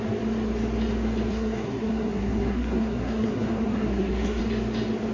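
Kitchen range hood fan running with a steady hum, with a few faint clicks of a spoon stirring in a metal pot.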